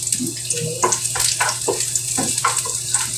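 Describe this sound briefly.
Chopped garlic sizzling in olive oil in a frying pan, with a steady hiss. A wooden spatula scrapes and taps irregularly against the pan as the garlic is stirred.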